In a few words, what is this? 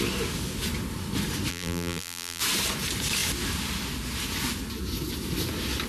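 dishes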